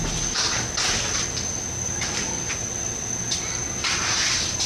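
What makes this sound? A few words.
cartwheel landing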